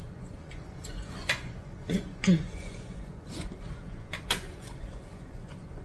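Eating sounds: a plastic fork tapping and scraping in a paperboard tray of loaded fries, giving several sharp clicks spread through, with chewing and a couple of short mouth sounds a little after two seconds in.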